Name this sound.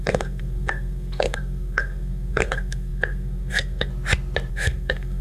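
tapping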